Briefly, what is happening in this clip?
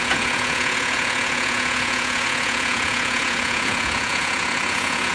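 Mack LEU refuse truck with a Labrie automated side-loader running, its engine and hydraulics making a steady heavy noise.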